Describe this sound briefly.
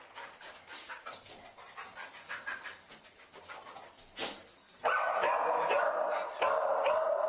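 Springer spaniel cadaver dog whining, yipping and barking amid many short clicks and taps.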